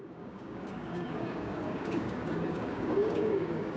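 Domestic pigeons cooing, a low murmur that grows louder over the first two seconds.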